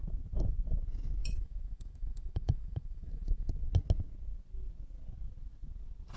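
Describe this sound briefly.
Scattered light taps and clicks of painting tools being handled on a tabletop.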